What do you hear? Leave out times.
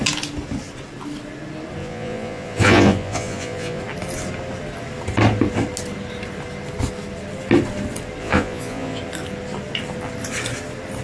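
Close-miked handling of a flour tortilla wrap with fried chicken on a plate: soft rustles and light taps.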